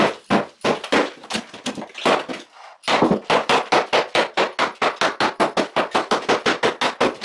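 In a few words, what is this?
hammer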